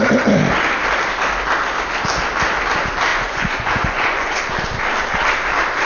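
Audience applauding steadily in a hall, with a brief voice just after the start.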